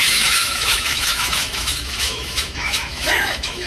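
Suitcase being handled: a rasping rustle, loudest in the first second, then rapid ratcheting clicks and rustling.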